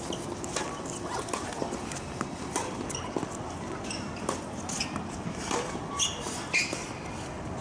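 Tennis balls struck by rackets and bouncing on an outdoor hard court during warm-up hitting: sharp, irregular pops about every second or so.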